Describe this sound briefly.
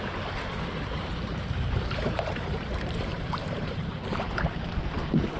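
Wind buffeting the microphone over water sloshing around a kayak.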